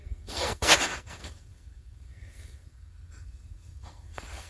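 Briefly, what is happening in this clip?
A snowball thrown onto a thinly frozen pond strikes and skitters across the ice.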